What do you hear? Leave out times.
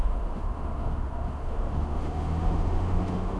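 A car driving along a winding uphill road: a heavy, steady low rumble of engine and road noise.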